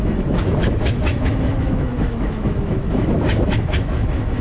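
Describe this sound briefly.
Small fishing boat at sea.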